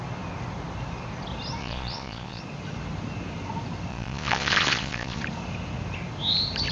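An American robin splashing in a bird bath, with a short burst of splashing about halfway through and another near the end. A few faint bird chirps come about one and a half seconds in, and a short high chirp comes near the end.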